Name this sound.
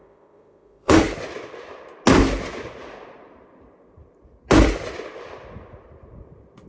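rifle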